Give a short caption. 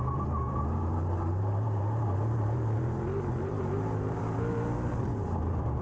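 Dirt late model race car's V8 engine heard from inside the cockpit under racing load.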